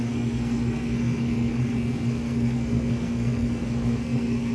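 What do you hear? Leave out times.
Steady low mechanical hum with one constant tone that does not change, the running noise of machinery in a small grocery shop.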